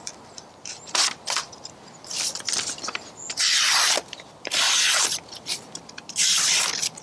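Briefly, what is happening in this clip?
Stainless knife blade slicing through a strip of paper in about seven separate strokes, each a short rasping swish.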